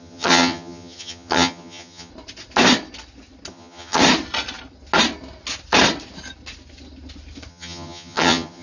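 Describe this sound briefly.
Knife chopping on a cutting board during food preparation.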